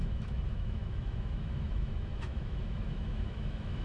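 Steady low rumble in the cockpit of a Boeing 737 MAX rolling on the ground after landing, with a faint click about halfway through.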